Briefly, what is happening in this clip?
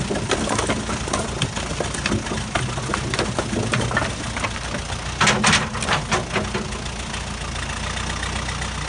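1980 Case 580D backhoe's engine running steadily while its front loader bucket dumps split firewood onto a pile.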